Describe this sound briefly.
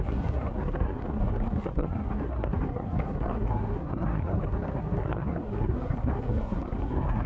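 Steady wind noise buffeting the microphone over the running rumble of a moving Indian Railways passenger train, heard from an open coach door.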